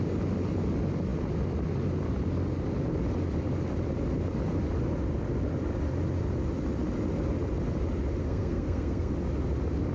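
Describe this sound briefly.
Wind rushing over the camera microphone on a moving motorcycle, with the Zongshen RX3's engine running steadily underneath at road speed.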